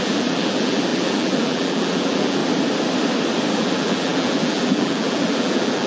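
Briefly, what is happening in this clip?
Ocean surf breaking on a beach: a steady, even wash of waves with no single crash standing out.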